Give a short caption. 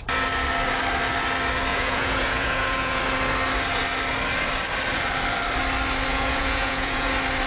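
An aerosol can of etch primer gives a few short sprays.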